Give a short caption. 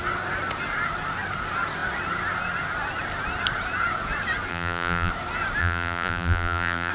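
A large flock of geese honking in a continuous, overlapping chatter.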